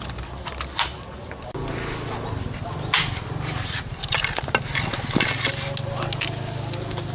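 Sharp, irregular snaps and clicks as a small twig kindling fire is handled and lit, the loudest about three seconds in. A low steady hum comes in about one and a half seconds in.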